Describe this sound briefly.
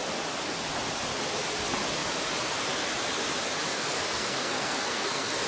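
Mountain stream rushing and splashing over boulders in white-water runs: a steady, even rush of water.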